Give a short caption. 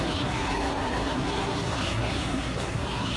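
Street-food stall ambience.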